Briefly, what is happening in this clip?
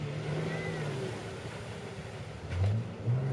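Nissan Patrol GR's engine revving hard over and over as the 4x4 struggles, stuck deep in a mud bog. The revs climb and fall in long surges several times.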